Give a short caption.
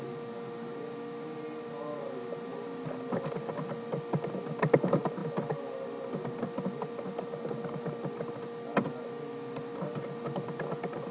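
Typing on a computer keyboard.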